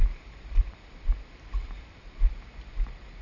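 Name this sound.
footsteps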